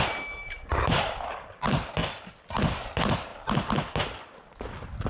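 Gunshots fired in quick succession, about nine in all, some in close pairs and some spaced apart, each followed by a short echo.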